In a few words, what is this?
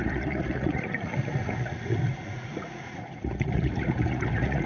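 scuba regulator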